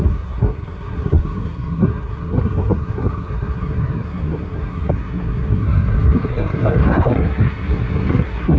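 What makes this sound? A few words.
boat engine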